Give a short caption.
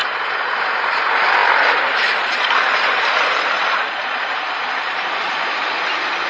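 Traffic noise heard from inside a car: a heavy lorry towing a trailer crosses close in front.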